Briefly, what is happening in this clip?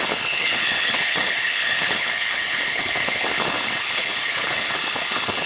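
A bandsaw running and cutting a curve through a wooden board.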